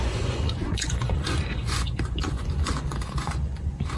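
A person chewing a soft mini donut with the mouth close to the microphone: quiet, moist chewing with a few scattered sharp clicks.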